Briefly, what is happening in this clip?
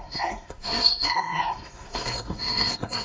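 Newborn beagle puppies squeaking in short, thin, high peeps, again and again.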